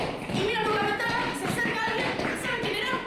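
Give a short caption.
Children beating rapidly on a floor of foam mats, a dense run of taps and thumps that makes a story's approaching noise.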